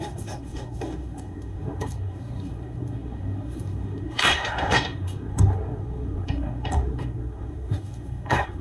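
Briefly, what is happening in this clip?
Small hand tools and phone parts clicking, tapping and clattering on a workbench during smartphone repair.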